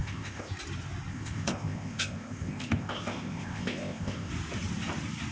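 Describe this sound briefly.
Meat cleaver knocking on a wooden chopping board in short, irregular strokes as pork is cut, over the steady hum of road traffic.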